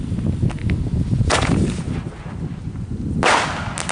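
Panda Defender 1 firework tube firing: the launch shot about one and a half seconds in, then about two seconds later the loudest sound, the shell bursting overhead and splitting into small crackling star breaks.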